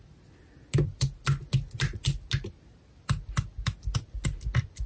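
Slime being worked with a plastic spoon, giving sharp sticky clicks and pops: a quick run of about seven starting about half a second in, a brief pause, then about nine more.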